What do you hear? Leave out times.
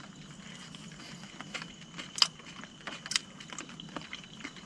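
A person eating noodles with a fork from a plastic bowl: soft chewing and mouth sounds with scattered small clicks of the fork against the bowl.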